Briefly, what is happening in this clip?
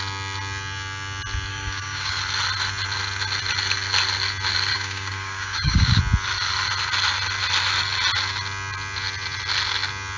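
Manscaped Lawn Mower 3.0 electric trimmer running with a steady motor buzz as its blade cuts through beard stubble on the neck.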